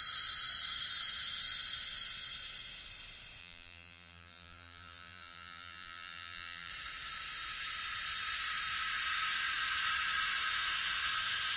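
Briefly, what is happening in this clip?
A steady, high-pitched hiss.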